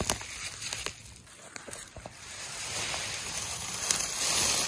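Dry grass and fern fronds rustling as they are handled and brushed aside. A few crisp crackles come in the first second, then a steady rustling hiss builds and cuts off suddenly at the end.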